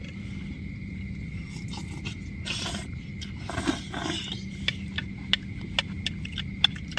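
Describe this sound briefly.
Plastic spoons clicking and scraping on paper plates while eating noodles.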